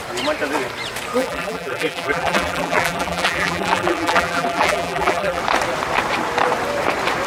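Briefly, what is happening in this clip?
Trainers slapping and scuffing on a concrete road in a stream of quick, irregular clicks as several people do squatting frog jumps.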